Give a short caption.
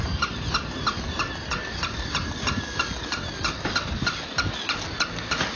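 Battery-operated walking toy dog running: its small motor and gears whir with a quick, regular clicking.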